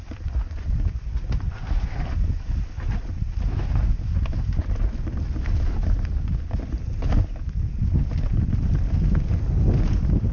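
Wind buffeting a helmet-mounted microphone during a fast mountain-bike descent, a heavy low rumble throughout, with the bike's tyres rolling over leaf-covered dirt, roots and rocks and frequent short knocks and rattles from the bike.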